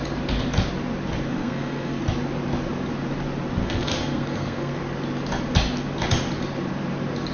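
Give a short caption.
Computer keyboard and mouse clicks, scattered and irregular, from hotkey-driven mesh editing in Blender. They sit over a steady low electrical hum.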